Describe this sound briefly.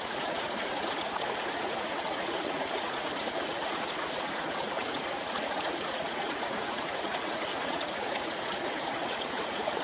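A jungle stream running steadily over rocks.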